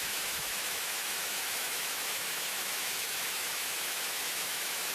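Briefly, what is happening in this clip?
Steady rain falling on dense trees and bushes: an even hiss that stays the same throughout, with no single drops standing out.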